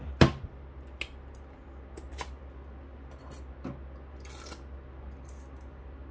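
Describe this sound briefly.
Small plastic clicks and ticks of a printhead and its cleaning tools being handled.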